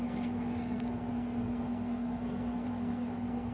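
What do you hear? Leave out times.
A steady background hum holding one constant low pitch.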